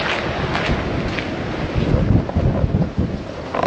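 Wind buffeting the camera microphone, a rough noisy rush with uneven low rumbles.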